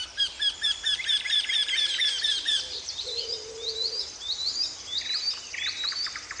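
Eurasian wryneck singing: a run of a dozen or so evenly repeated ringing notes, about five a second, lasting nearly three seconds. Other small birds follow with short rising notes and a quick rattle.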